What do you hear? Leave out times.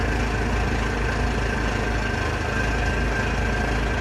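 Kaystar 3.5-ton off-road forklift's engine idling steadily.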